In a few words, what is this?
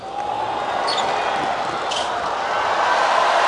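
tennis rally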